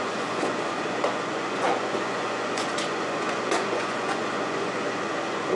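Light clicks and taps from handling foam-board panels and a roll of tape, about half a dozen spread out, over a steady room hum.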